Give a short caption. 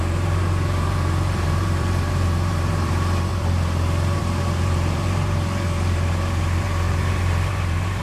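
Outboard motor of a small river boat running steadily.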